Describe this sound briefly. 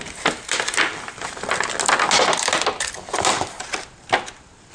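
Wide plastic heat shrink tubing crinkling and rustling with many irregular crackles as it is handled and slid over a battery pack.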